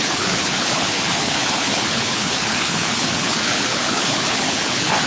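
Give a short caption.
Steady rush of water from a waterfall and river, an even hiss at a constant level, with faint distant voices.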